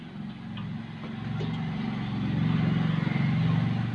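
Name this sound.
motor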